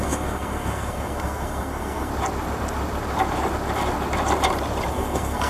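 Crane engine running steadily with a low rumble, with a few faint knocks and clicks about five and a half seconds in.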